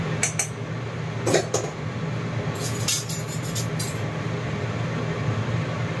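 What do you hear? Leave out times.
A steady low drone with a few light clinks.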